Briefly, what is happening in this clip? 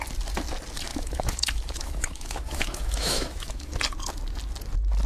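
Close-miked crunching and chewing of crispy, sauce-coated breaded fried chicken, the coating crackling in a dense run of bites.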